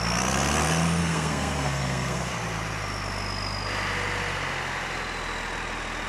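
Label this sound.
diesel engine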